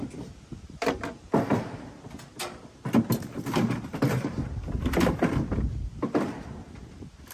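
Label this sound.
garden hose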